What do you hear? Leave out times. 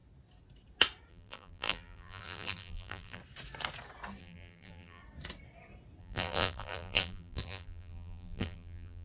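Plastic Lego bricks clicking and clattering on a tabletop as pieces are picked up, set down and pressed together. The clicks come singly at irregular moments, with a few short spells of denser shuffling.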